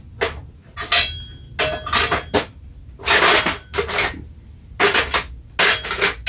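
Metal sockets and hand tools clinking and clattering as they are rummaged through in a tool tray, a string of irregular clatters, some ringing briefly.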